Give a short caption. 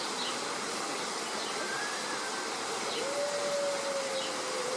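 A steady background hiss with short high chirps.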